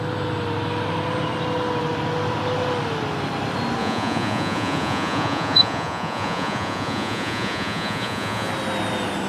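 Twin brushless outrunner motors and propellers of an electric RC P-38 Lightning park flyer whining overhead, the whine wavering and dropping in pitch about three seconds in, over a steady rushing noise. A single sharp click about five and a half seconds in is the loudest moment.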